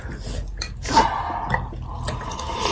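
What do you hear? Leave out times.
Close-up eating sounds: thukpa noodles being slurped and chewed.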